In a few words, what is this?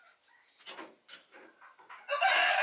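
drill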